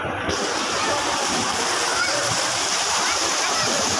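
Fountain jets splashing into a pool: a steady rushing splash that grows brighter and fuller about half a second in, with the chatter of a crowd beneath it.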